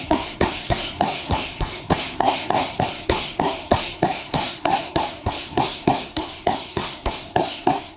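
Pestle pounding in a mortar, steady strokes at about three a second, each with a short ring, as spices or dried chili are crushed.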